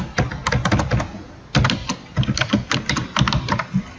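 Typing on a computer keyboard: quick runs of keystrokes, a brief pause a little over a second in, then another run of keys.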